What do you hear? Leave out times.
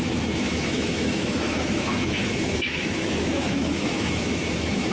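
Steady rattling, rumbling machinery noise of a truck leaf-spring painting line, with a few sharp metal clanks of the springs.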